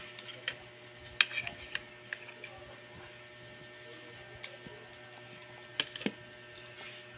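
A spoon clicking and scraping against a plastic plate as a toddler eats: a cluster of sharp clicks about one and a half seconds in and two more around six seconds, over a steady electrical hum.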